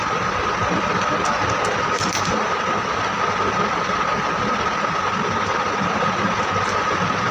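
Steady background hum and hiss with a thin constant high tone, with a few faint clicks from paper and sellotape being handled, the sharpest about two seconds in.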